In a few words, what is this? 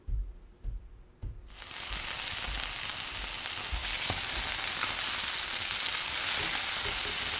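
frying food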